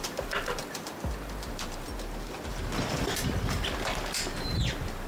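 Potting mix with perlite and grit poured and shaken from a plastic cup into a cement pot, giving scattered clicks and rattles of small stones, with a few sharper knocks of the cup and pot. A bird calls in the background, with a short falling whistle about four seconds in.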